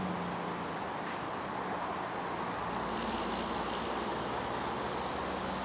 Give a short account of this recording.
Sounds of passing traffic from footpath inside roundabout at junction 29 of the M1 motorway